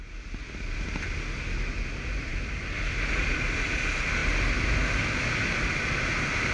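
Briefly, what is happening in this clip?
Steady drone of a skydiving jump plane's engine and propeller heard inside the cabin with the jump door open, mixed with the rush of wind.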